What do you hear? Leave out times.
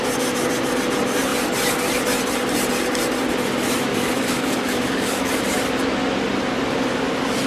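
Steel blade of a Chinese kitchen knife stroked back and forth by hand on a wet whetstone: a rhythmic rasping scrape.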